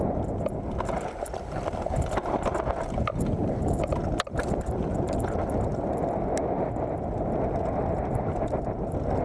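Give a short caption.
Mountain bike rolling fast down a dirt singletrack: a steady rumble of tyres and frame rattle over the ground, mixed with wind on the microphone.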